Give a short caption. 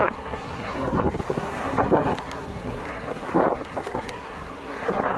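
Wind buffeting the microphone.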